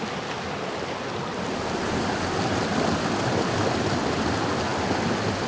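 Mountain stream rushing over rocks: a steady noise of flowing water that grows a little louder about one and a half seconds in.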